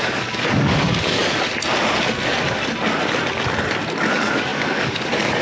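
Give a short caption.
Mountain bike rolling over a rough dirt trail.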